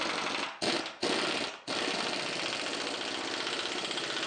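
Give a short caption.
Pneumatic impact wrench hammering, run in three bursts (a long one, a short one.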